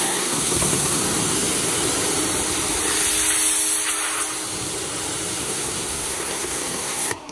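Pressure washer wand spraying water onto the pleated fabric grids of a DE pool filter: a loud, steady hiss of spray with a faint hum under it, cutting off suddenly just before the end.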